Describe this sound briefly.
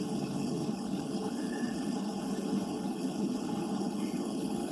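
Steady, low rushing background noise from an ocean hydrophone, with no knock or call standing out.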